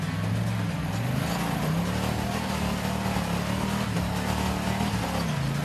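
Engine of a Suzuki rock crawler revving under load as it climbs over boulders. The revs drop and climb back up about half a second in and again near the end.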